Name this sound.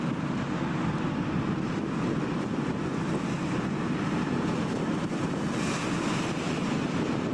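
wind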